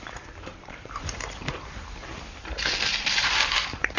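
Dry sweetened puffed wheat cereal rustling and crackling as hands dig into a bowl of it. Soft scattered crackles lead into a louder, dense crackling for about a second near the end.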